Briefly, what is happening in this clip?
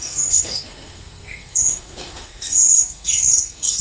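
Caged blue-crowned hanging parrots (serindit) giving quick, high-pitched chirps over and over.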